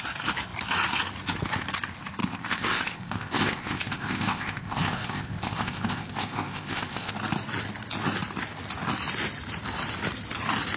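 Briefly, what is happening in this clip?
A horse's hooves and bare human feet crunching and clicking on loose river-bed gravel and stones as the horse is led along at a walk, in an uneven stream of crunches.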